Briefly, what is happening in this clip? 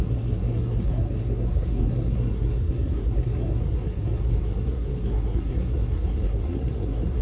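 Inside a CAF Class 196 Civity diesel multiple unit under way: a steady, deep running rumble from the diesel engine and wheels on the track.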